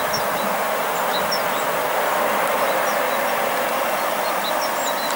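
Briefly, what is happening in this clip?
Steady engine noise from an airfield tow tug pulling a large trailer, with small birds chirping now and then, high and short.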